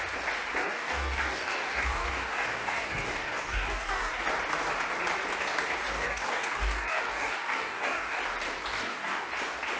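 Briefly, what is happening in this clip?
Concert audience applauding.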